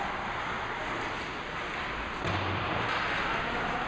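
Something hits the rink boards hard during ice-hockey play: one sharp bang about halfway through with a short low ring after it, then a lighter click. Steady arena noise runs underneath.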